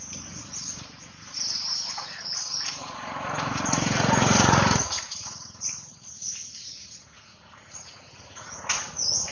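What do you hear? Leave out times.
Small birds chirping and calling over and over in short high notes. Two swelling rushes of noise rise and fade.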